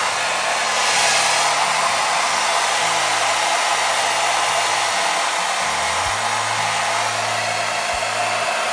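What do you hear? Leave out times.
Xiaomi Mijia Mi Ionic hair dryer (CMJ01LX3) running steadily, a rush of blown air with a steady motor whine. It is set to its alternating hot-and-cold air mode.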